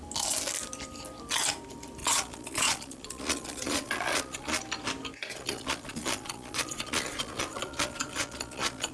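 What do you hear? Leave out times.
Close-miked eating sounds.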